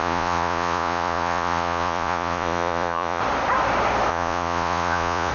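A distant hunting dog barks twice, short calls a little over half a second apart, over steady outdoor field noise.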